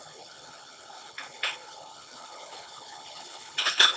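Chili paste (sambal) frying under the closed glass lid of a wok: a faint steady sizzle, muffled by the lid. Two light clicks come about a second in, and a short, louder clatter near the end.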